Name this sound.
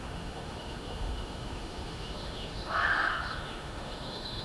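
bird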